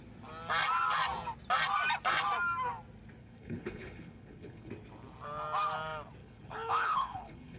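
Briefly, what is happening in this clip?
A flock of Chinese geese honking, several birds calling over one another in runs of loud honks with short gaps between them.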